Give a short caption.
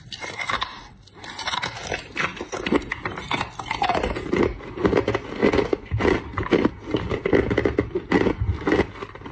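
A person biting and chewing hard clear ice.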